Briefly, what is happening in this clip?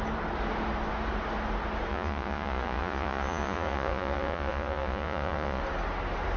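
Scania L113 bus's 11-litre engine running loud, heard from inside the cabin over road noise.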